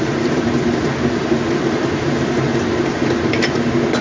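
Steady low rushing of a gas stove flame under a wok of vegetables simmering in a little water. Two light clicks come near the end.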